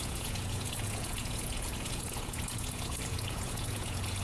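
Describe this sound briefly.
Water trickling and pouring steadily from a garden hose onto plants and soil, with a low rumble underneath and a few faint clicks.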